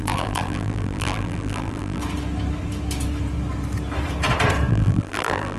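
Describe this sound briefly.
Screwdriver working the screws on an air-conditioner condenser's sheet-metal top panel.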